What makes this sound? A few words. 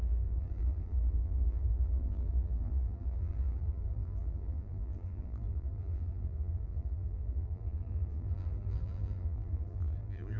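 elevator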